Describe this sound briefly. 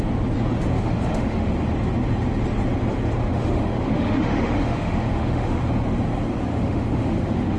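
Inside a Class 142 Pacer diesel railbus: a steady low drone from the underfloor diesel engine mixed with the carriage's running noise. A few light rattles and clicks come through now and then.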